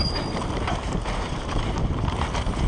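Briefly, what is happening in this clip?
RAAW Madonna mountain bike ridden fast down a dirt trail, heard from a camera on the bike or rider. A steady rush of wind and tyre noise runs under a constant clatter of chain and frame rattling over bumps.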